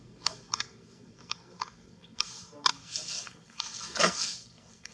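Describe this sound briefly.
Dry fallen leaves crackling and crunching as a macaque moves and sits down on them: scattered sharp crackles.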